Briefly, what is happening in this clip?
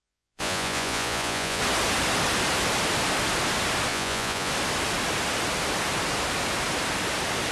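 Loud, even hiss of analog TV static (video snow) on an old videotape recording.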